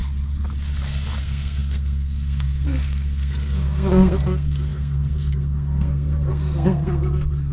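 Steady buzzing of insects, a continuous low drone.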